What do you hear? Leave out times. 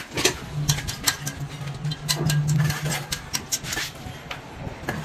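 Hand plastering with sand-and-cement mortar.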